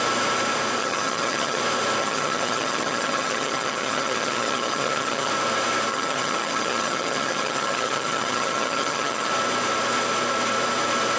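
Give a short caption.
Large 40 hp Monarch Series 90 engine lathe starting its spindle.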